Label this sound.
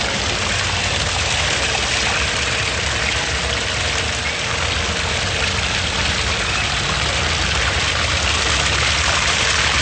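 water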